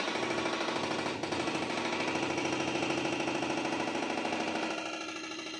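Hydraulic breaker on a JCB backhoe loader hammering concrete: a loud, fast, steady rapid-fire pounding that becomes a little quieter about five seconds in.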